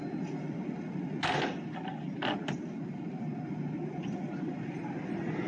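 Railway platform sounds: a steady low rumble, broken by one sharp loud bang about a second in and a smaller double knock about a second later.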